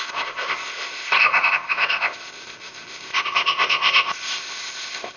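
Cloth rubbed hard against the metal head of an old hand-operated hot-foil arming press, squeaking in strokes: a short one about half a second in, then two longer ones around one and a half and three and a half seconds in.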